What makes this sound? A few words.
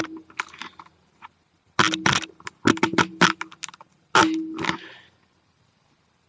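knocking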